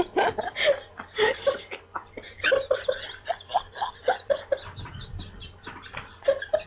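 A young woman giggling softly in short, breathy bursts, breaking into a louder laugh near the end.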